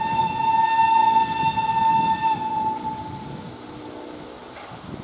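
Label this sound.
steam whistle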